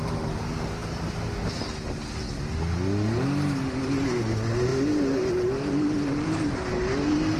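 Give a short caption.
Can-Am Maverick X3 Turbo side-by-side's turbocharged three-cylinder engine being driven, its revs climbing and dropping again in repeated sweeps as it accelerates and backs off.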